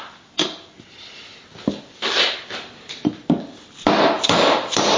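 Small metal parts being handled on a wooden workbench: about eight irregular sharp clicks and light knocks, with short rubbing and scraping sounds between them.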